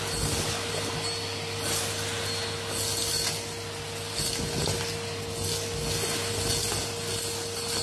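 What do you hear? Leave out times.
Vacuum cleaner running with a steady whine as its bare metal wand sucks dirt, grit and small stones off a carpet. The debris clinks and rattles up the metal tube in frequent sharp ticks.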